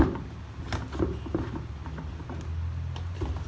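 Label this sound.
spin mop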